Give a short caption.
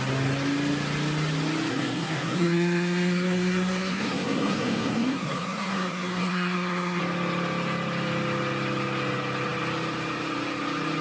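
Volkswagen 2.5-litre five-cylinder TDI diesel running hard under load.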